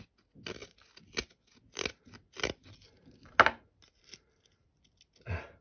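Knife blade shaving thin curls off a wooden paint stir stick: a series of short scraping strokes, roughly one every half second to second, the loudest about three seconds in.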